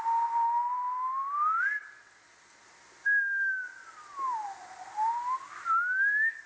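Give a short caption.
A man whistling two long sliding notes in imitation of the wind blowing. The first note climbs steadily. After a short break.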